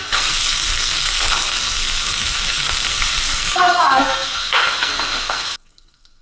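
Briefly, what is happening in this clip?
Steak sizzling in a pan of foaming butter with garlic and thyme while it is spoon-basted.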